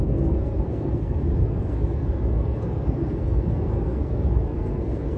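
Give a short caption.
A car driving along at a steady pace: continuous engine and road noise with no clear changes.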